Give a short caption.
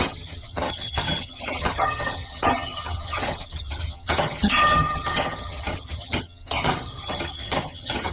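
A metal spoon stirs and scrapes cooked drumstick-leaf bhaji with grated coconut around a metal pan, over a soft sizzle of the vegetable cooking on low heat.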